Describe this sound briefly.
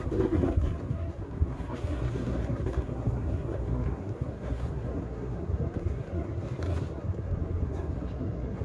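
Steady low drone of a small boat's engine under wind buffeting the microphone, with water washing past.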